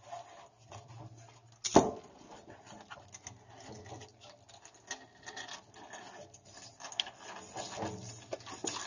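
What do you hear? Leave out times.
Hands unscrewing a Rheem water heater's gas control valve from the full, airlocked tank and threading in the replacement valve. Scattered clicks, knocks and scrapes of the metal valve.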